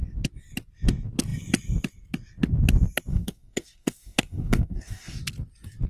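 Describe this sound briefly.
Tent pegs being hammered into hard ground.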